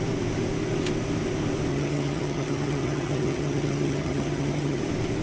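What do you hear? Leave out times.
Combine harvester running steadily while harvesting soybeans and unloading through its auger into a grain cart alongside, with a few faint clicks.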